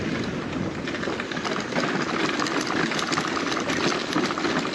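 Dirt bike engine running steadily as the bike is ridden over a rough, rocky dirt trail, with many small knocks and rattles from the bike on the stones.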